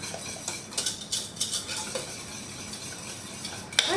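A wire whisk stirring gravy in a stainless steel saucepan, its wires scraping and clicking against the pan as the seasoning is mixed in. A single sharp knock comes about four seconds in.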